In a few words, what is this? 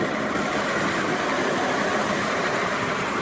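model tram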